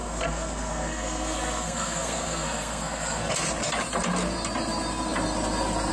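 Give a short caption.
JCB 3DX backhoe loader's diesel engine running steadily as the backhoe swings and digs.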